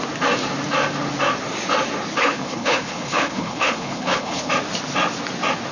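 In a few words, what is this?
dog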